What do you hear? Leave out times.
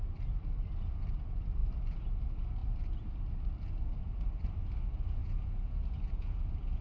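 Wind buffeting the microphone: a steady, gusty low rumble with no clear engine tone.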